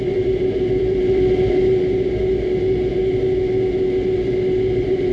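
Doosan Puma 2600SY II CNC lathe drilling a spinning aluminum part with an inserted drill: a steady cutting and spindle sound with a constant pitched whine over the noise of the cut.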